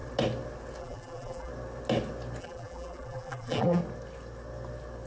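Metal ladle scooping simmering broth and pouring it back over a whole chicken in a pan, three times about a second and a half apart, each a short sharp splash and knock that dies away quickly.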